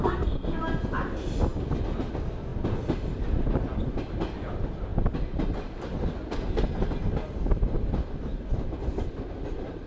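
ED2T commuter electric train running, heard from inside the carriage at an open window: a steady rumble with wheels clicking over rail joints, and wind rushing in.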